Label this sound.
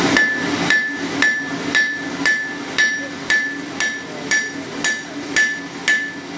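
hammer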